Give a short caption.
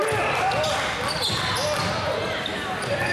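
Crowd and players' voices echoing in a gymnasium during a basketball game, with a basketball bouncing on the hardwood court throughout.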